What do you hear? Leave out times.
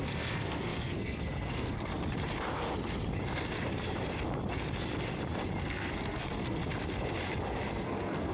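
Wind rushing over a helmet-camera microphone as a hardtail mountain bike descends a dirt trail at speed, with tyres rolling on the dirt and the bike rattling over bumps in many short clicks.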